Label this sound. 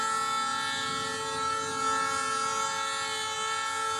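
train horn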